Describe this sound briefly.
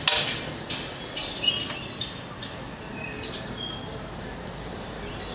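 Bounce portable butane cartridge stove being lit.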